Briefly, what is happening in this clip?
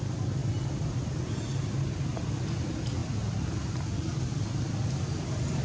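Steady low rumble.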